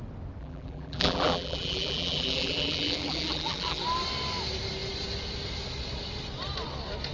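Racing creepers launching off the start line: a sudden crack about a second in, then a loud steady hiss with a slowly rising motor whine as they speed away. Crowd voices and shouts are heard over it.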